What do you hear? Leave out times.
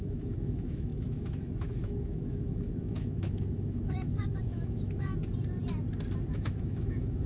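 Steady low rumble and hum of a jet airliner's cabin as the plane taxis slowly, with a few faint clicks and faint voices in the background.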